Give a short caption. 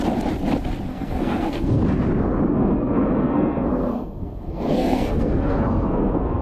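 Wind buffeting the microphone of a camera carried down a ski run at speed, a continuous low rumble.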